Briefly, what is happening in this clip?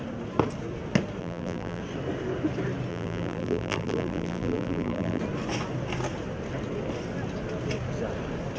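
Honor guard soldiers' boots striking stone paving in a slow ceremonial march.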